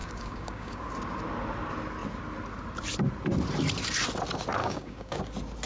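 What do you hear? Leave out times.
Small scissors snipping through thin printed card.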